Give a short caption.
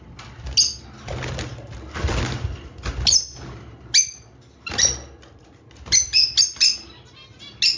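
Rose-ringed parakeets giving short, shrill screeches.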